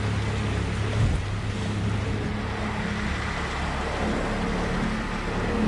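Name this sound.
engine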